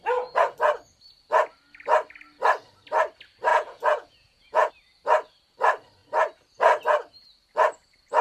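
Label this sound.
dog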